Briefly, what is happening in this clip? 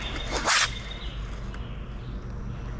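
Songbirds singing rapid trilled phrases, repeated several times, over a steady low background rumble.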